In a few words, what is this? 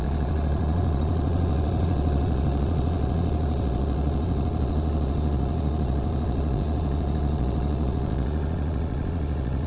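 diesel engine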